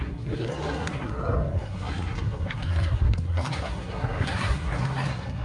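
Canoe paddle strokes: the blade dips, splashes and swirls water beside a small canoe, with scattered light knocks, over a steady low rumble. A brief wavering call rises and falls once or twice about a second or two in.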